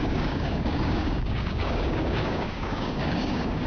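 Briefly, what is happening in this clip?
Wind rushing over the microphone and a snowboard sliding and scraping over packed snow at speed, rising and falling.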